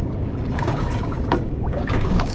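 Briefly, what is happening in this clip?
Steady wind and water noise around a small boat at sea.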